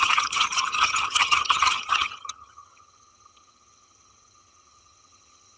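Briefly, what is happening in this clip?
Open-circuit scuba regulator exhalations heard underwater.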